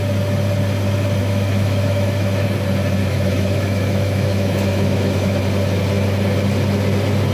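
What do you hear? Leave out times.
Crawler bulldozer's diesel engine running with a steady, even hum as the machine moves slowly along a dirt road.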